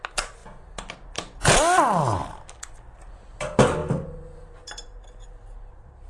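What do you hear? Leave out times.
Pneumatic impact wrench fires a short burst to undo the camshaft pulley bolt, and its whine falls in pitch as it spins down.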